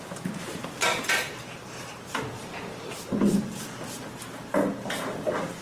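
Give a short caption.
A dozen or so brief, irregular knocks, shuffles and rustles of people moving about and handling things in a small room.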